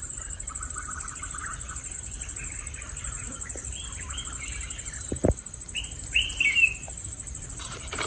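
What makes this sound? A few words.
insect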